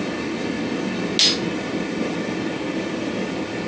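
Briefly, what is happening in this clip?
Hand hammer striking a chisel held on a red-hot mild-steel bar on the anvil, cutting chiseled decoration.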